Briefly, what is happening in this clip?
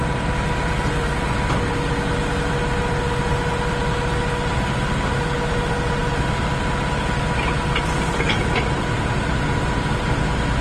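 Heavy-duty tow truck's engine idling steadily, with a constant hum.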